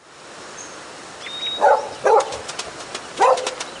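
A dog barking three times: two quick barks about two seconds in and a third about a second later, over faint outdoor background.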